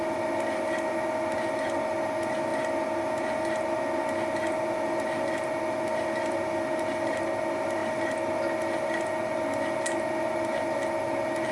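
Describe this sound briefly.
Thiel Duplex 158 milling machine running steadily with a Wohlhaupter UPA5 facing head taking a facing cut on a plastic housing: a constant whine of the drive.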